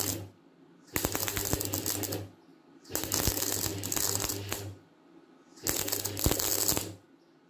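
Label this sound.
welder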